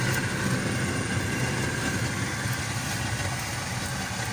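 A car's engine and tyre noise heard from inside the cabin while driving: a steady low hum.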